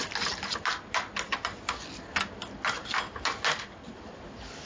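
Metal spoon clinking and scraping against a stainless steel mixing bowl while stirring chopped tomatoes into tomato sauce, in quick irregular strokes that stop about three and a half seconds in.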